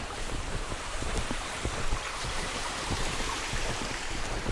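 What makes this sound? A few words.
wind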